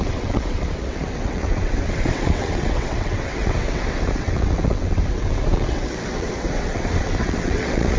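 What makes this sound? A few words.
wind and surf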